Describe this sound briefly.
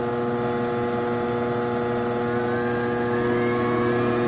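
A few clicks and knocks of handling over a faint hum.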